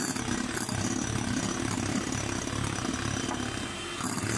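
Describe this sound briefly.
Electric hand mixer running at speed, its twin beaters whisking a thin egg, sugar, milk and oil batter in a glass bowl: a steady motor whine with the clatter of the beaters.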